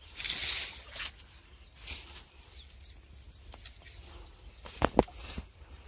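Dry grass and water weeds rustling as a hooked catfish is landed by hand at the bank, with a few sharp knocks and slaps near the end.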